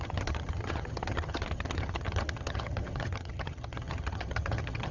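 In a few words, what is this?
rain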